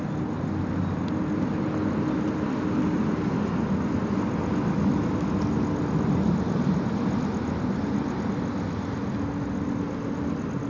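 A vehicle engine running steadily: a constant drone with a low hum that does not change.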